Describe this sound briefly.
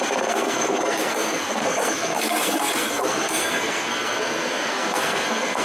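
Thello night train of Trenitalia couchette coaches rolling past, its wheels clacking over rail joints in irregular clicks, with a thin steady high squeal above the rumble.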